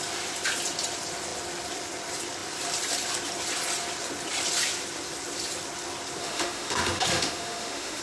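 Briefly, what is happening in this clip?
Frying pan of tomatoes in an oily parsley-and-garlic sauce simmering and sizzling on the hob, with small crackles over a faint steady hum.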